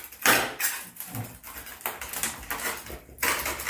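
Metal spatula scraping grout out of the narrow joints around a ceramic wall tile, in a run of short, irregular strokes, to free the tile from the wall.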